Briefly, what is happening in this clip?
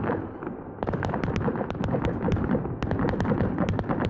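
Aerial fireworks bursting overhead.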